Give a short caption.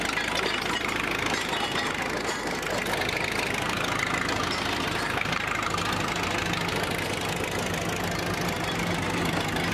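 Engine of an old yellow heavy-equipment machine running steadily.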